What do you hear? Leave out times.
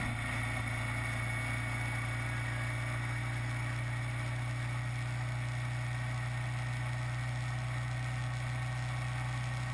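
Kawasaki Vulcan 900's V-twin engine running steadily, a loud, even drone with no change in pitch.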